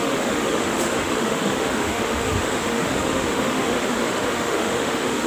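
Steady, even hiss of background room noise with no distinct events.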